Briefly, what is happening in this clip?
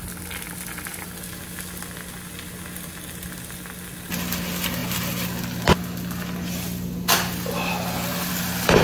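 Egg white frying as a thin omelette in an oiled nonstick pan on low heat, a faint sizzle.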